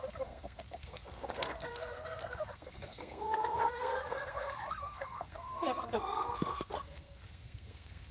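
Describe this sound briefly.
Farm animals calling: a string of short pitched calls, some overlapping.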